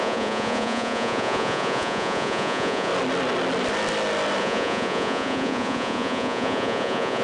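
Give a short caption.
Triumph Tiger 1200's three-cylinder engine running hard on the move, its pitch rising under throttle and falling again through gear changes and corners, with a steady rush of wind noise.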